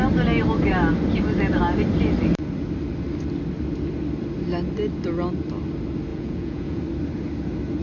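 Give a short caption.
Steady low rumble of a jet airliner's cabin as the aircraft taxis after landing.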